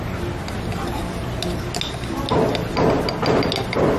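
Metal spoon against glassware while spooning out instant coffee granules: a few sharp clinks on glass, then from about halfway scratchy scraping of the spoon through the granules with more clinks.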